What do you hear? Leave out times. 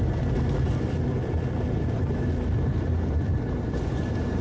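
Jet airliner's engines heard from inside the passenger cabin on the ground ahead of a takeoff.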